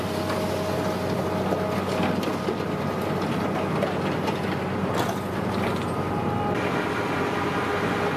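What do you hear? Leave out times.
Rotary snowblower machine's engine and blower running steadily under load, a droning hum with a steady whine over a rushing noise.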